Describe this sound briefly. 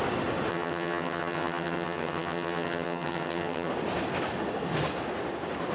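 VIA Rail diesel passenger locomotive passing at speed.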